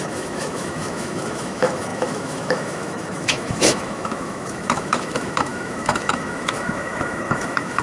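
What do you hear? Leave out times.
Gloved hands handling a small air compressor unit: scattered clicks, taps and rubbing of its plastic and metal parts against each other and the table.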